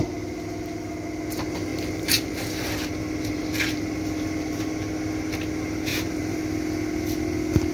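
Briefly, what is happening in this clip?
A steady machine hum with several constant tones runs throughout. Over it come scattered short clicks and crunches as cats chew scraps of food off the ground.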